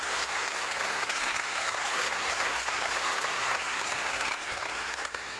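Audience applauding, the clapping fading near the end.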